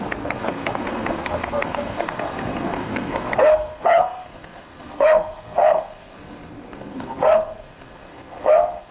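Puppy giving six short, high barks, starting a little under three and a half seconds in and spaced about half a second to a second and a half apart, over a steady background hiss.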